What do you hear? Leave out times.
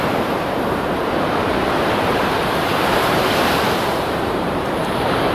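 Sea waves breaking and washing up a sandy beach.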